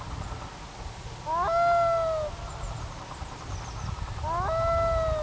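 Black-throated loon crying: each call swoops up sharply, then holds and slowly falls for about a second. It comes about every three seconds, twice in full, after the tail of one at the start.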